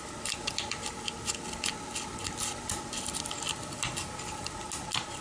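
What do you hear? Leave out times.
Small, irregular metal clicks and scrapes of a hook pick and tension wrench working the pin tumblers of a Chateau C970 disc padlock.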